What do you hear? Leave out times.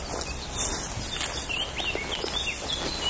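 Outdoor field ambience.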